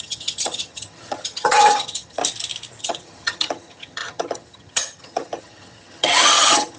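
Metal racket-stringing clamps being handled on the strings: scattered clicks and clinks, one about two seconds in that rings briefly, and a short scraping rasp about six seconds in.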